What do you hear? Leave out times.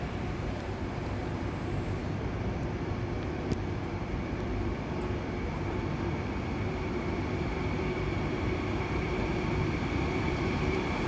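Iryo Frecciarossa 1000 electric high-speed train arriving at a platform at low speed.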